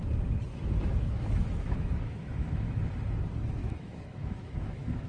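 Toyota Land Cruiser 80 series (FZJ80) driving along a paved road, heard from inside the cabin: a low, uneven engine and road rumble, with wind buffeting the microphone.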